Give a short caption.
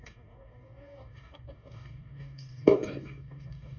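Domestic hens clucking in short, bending calls.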